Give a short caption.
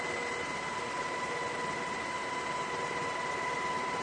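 Steady engine and rotor noise of a helicopter heard from inside its cabin.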